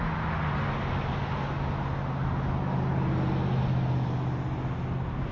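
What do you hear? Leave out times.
Road traffic crossing a busy intersection: a steady mix of car, pickup and truck engines and tyre noise. Passing vehicles rise and fall throughout, over a constant low engine hum.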